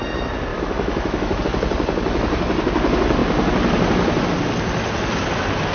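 Helicopter rotor noise: a low beating rumble that grows louder over the first three or four seconds, then eases a little.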